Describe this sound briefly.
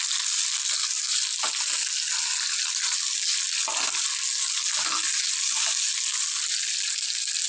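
Chicken pieces and sliced vegetables sizzling in hot oil in a pan while a metal spatula stirs them, with scrapes and knocks of the spatula against the pan.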